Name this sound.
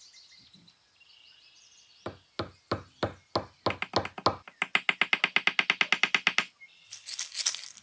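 clicking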